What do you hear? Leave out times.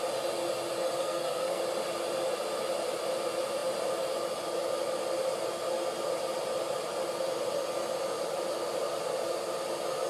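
Hair dryer running steadily, a constant rush of air with a low hum, used to dry fresh acrylic paint.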